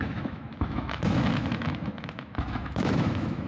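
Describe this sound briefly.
Aerial firework shells bursting.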